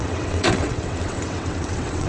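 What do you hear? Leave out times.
Cubed pork simmering in a wok on low heat in the juices it has released, a steady soft sizzle, with a few light clicks.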